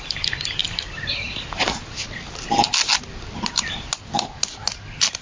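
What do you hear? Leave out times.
Wire cage clicking and rattling as a baby vervet monkey grips and pulls at the bars.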